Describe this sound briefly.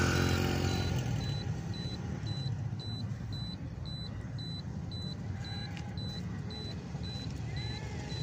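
A road vehicle passes.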